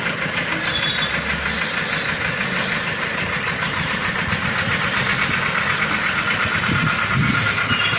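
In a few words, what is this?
locomotive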